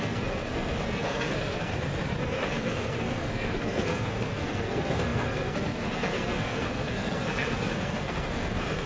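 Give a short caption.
CSX double-stack intermodal freight train rolling past at speed: a steady rumble of steel wheels on the rails, with the clicks of wheels passing over rail joints.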